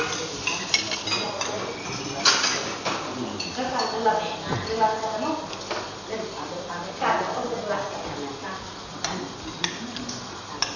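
Cutlery clinking and scraping on plates and bowls as people eat, a scatter of short sharp clicks, with low voices in the background.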